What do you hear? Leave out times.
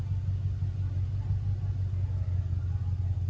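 A car's engine running with a steady low rumble.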